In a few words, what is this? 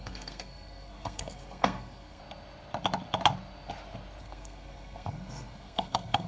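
tweezers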